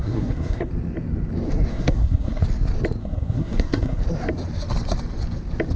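Wind buffeting the camera microphone with a steady low rumble, and scattered light clicks and ticks from a fishing reel being cranked.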